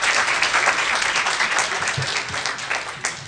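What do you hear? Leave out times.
Audience applauding, many hands clapping together.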